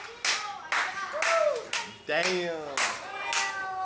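Hand claps, about two a second, with short falling voice-like sounds between them.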